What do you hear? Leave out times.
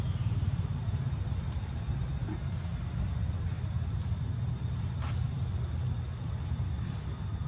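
Steady high-pitched insect chorus, a continuous shrill drone of crickets or cicadas, over a low steady rumble.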